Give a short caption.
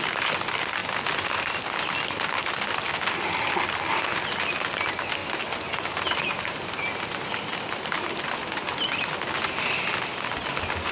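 Light rain pattering steadily, a dense crackle of fine drops.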